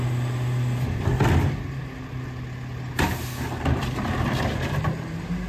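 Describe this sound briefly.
Battle Motors garbage truck idling with a steady low hum.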